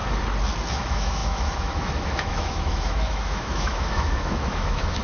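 Sport-fishing boat's engine running with a steady low drone, with wind noise on the microphone.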